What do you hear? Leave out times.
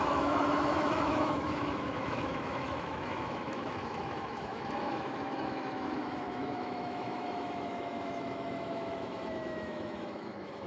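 Sur-Ron X electric dirt bike riding along.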